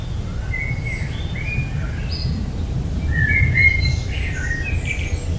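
Songbirds chirping and whistling in short phrases, busiest about halfway through, over a low steady background rumble.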